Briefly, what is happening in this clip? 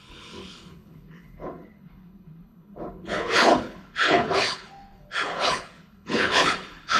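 A small dog nosing and pawing at a plastic treat-puzzle board, making short rubbing, scraping sounds.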